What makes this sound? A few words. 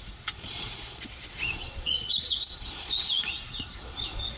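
bird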